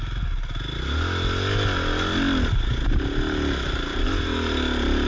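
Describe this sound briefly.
Dirt bike engine heard close up from the rider's own bike, its revs rising and falling over and over as it is ridden up a rough, rocky trail.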